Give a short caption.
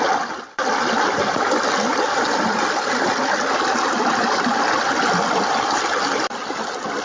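Shallow muddy water flowing over sand in a steady rush and trickle.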